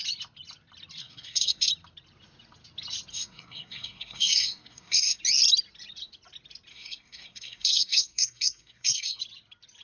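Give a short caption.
A group of caged rosy-faced lovebirds chattering.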